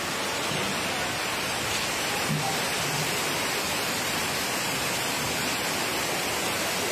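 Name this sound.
floodwater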